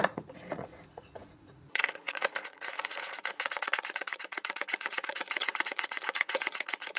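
T25 Torx driver turning small bolts into an aluminium bracket: a few separate metal clicks, then about a third of the way in a fast, even clicking that runs on steadily.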